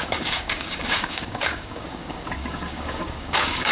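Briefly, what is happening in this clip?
Chestnut mushrooms frying in butter in a frying pan, with a metal slotted spatula knocking and scraping against the pan now and then as they are stirred.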